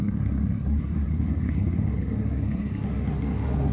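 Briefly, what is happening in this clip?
Car engines idling at close range.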